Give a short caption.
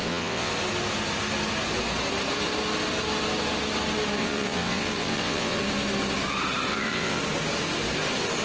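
2007 Chrysler Pacifica's 3.8-litre V6 idling steadily.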